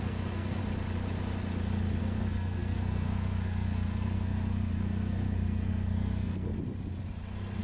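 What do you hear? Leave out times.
Motorcycle engine running at low town speed, with wind and road noise.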